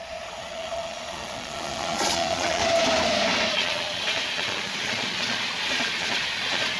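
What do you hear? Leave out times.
Electric-hauled express passenger train approaching and passing at speed.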